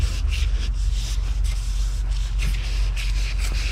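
Shop rag wiping and rubbing a transmission part, a series of irregular brushing strokes over a steady low hum.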